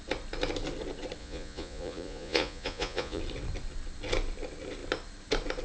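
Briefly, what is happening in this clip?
Small wooden automaton with brass pins being handled and fitted together by hand: scattered light clicks and scratches of wood and metal parts, with a few sharper ticks.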